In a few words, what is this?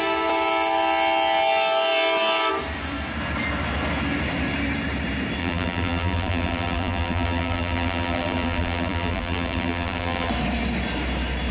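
freight train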